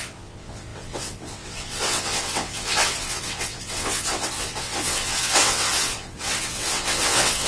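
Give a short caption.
Aluminium foil being crumpled by hand into small balls: an on-and-off crackly, crinkling rustle, with two short, much louder sharp crackles.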